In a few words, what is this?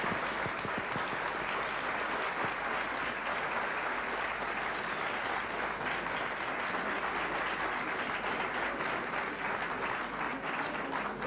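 audience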